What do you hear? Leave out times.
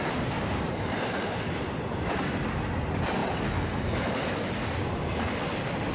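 Double-stack intermodal freight cars rolling past at speed, a loud steady rumble with the wheels clacking over the rail in an even rhythm.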